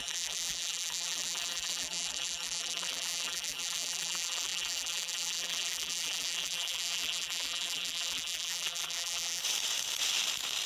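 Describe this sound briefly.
A few light clicks.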